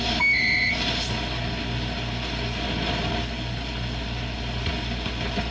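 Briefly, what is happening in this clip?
Norelco Bi-Ampli tube radio tuned across the shortwave band. Its speaker gives a short tone.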